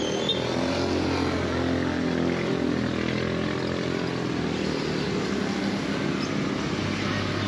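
A motor vehicle engine running steadily, its pitch drifting slowly down.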